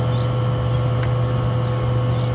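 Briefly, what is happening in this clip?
Steady low machinery hum with several fixed tones above it, unchanging throughout, with faint high bird chirps scattered over it.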